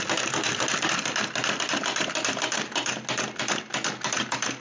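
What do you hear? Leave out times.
Tin clockwork jumping rabbit toy running: its wind-up spring mechanism gives a fast, dense clatter of clicks as it hops.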